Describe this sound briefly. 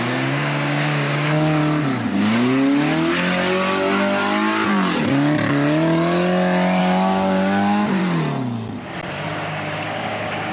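Four-wheel-drive engines revving hard and repeatedly as they climb a steep, rutted mud track, the pitch rising and falling with each burst of throttle.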